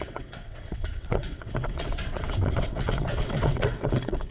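Footsteps and gear jostling as a player runs across grass, heard as irregular sharp knocks about two or three a second, over wind rumbling on a body-worn camera's microphone. It grows louder about half a second in.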